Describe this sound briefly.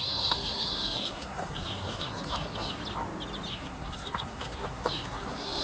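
Young chicks peeping, many short high-pitched calls in quick succession with a few longer ones, alongside a mother hen's low clucking.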